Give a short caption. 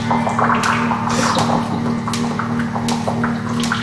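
Live experimental sound performance: irregular clicks and crackles scattered over a steady low hum.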